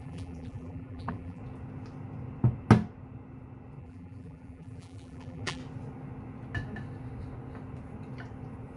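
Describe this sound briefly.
Wooden spatula stirring a thick coconut-milk stew in a wok, knocking against the pan now and then, over a steady hum.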